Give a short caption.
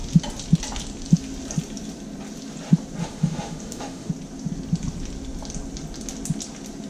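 Spaghetti sizzling in oil in a frying pan, with clicks and taps of utensils against the pan.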